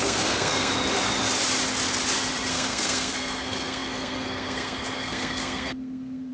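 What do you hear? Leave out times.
Air rushing out of a ceiling HVAC vent, driven by the air handler's fan.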